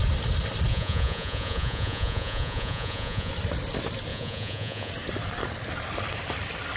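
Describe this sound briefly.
Mountain stream running under ice and snow: a steady rush of flowing water.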